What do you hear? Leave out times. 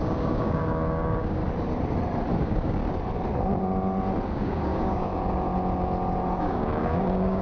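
Supercharged inline-four of a 2016 Kawasaki Ninja H2 with a Competition Werkes exhaust running at freeway speed over wind noise. Its pitch holds fairly steady.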